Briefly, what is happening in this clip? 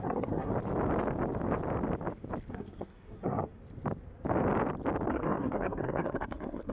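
Wind buffeting the microphone of a camera on a moving bicycle.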